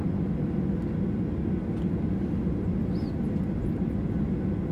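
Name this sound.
airliner engines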